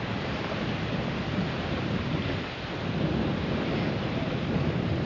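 Steady rushing noise of surf and wind, with a low, uneven rumble of wind buffeting the microphone.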